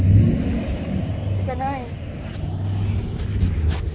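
Wind buffeting a phone's microphone: an uneven low rumble that surges and fades, loudest near the start.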